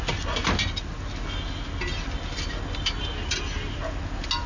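Sharp, scattered clicks and taps of metal cooking utensils against a large flat griddle and eggs, over a steady low rumble, with a quick cluster of taps near the end.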